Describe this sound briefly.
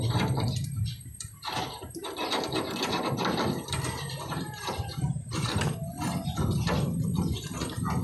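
A hand ratchet wrench clicking as it turns the nut on a steering tie rod end, with clinks of a steel socket and bolt being handled.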